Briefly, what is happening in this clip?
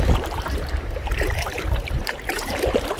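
Kayak paddling on a lake: irregular splashes of paddle strokes and water lapping at the kayak hull, over a low rumble of wind on the microphone.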